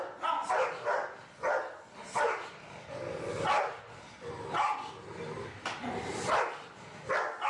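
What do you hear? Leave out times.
Two dogs, a Pakistani bully kutta and another dog, barking aggressively at each other in a standoff over a bone on the floor.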